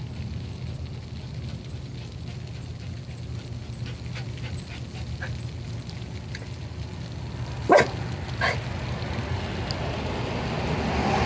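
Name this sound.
dog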